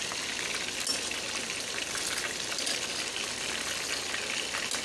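Breaded chicken lollipops deep-frying in a pot of hot oil, nearly cooked: a steady sizzling hiss, with three sharp clicks or pops standing out.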